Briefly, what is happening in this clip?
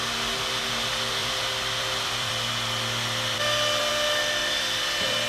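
A gantry router's spindle runs and its straight bit cuts a groove along the edge of a wooden board, giving a steady motor whine with cutting noise.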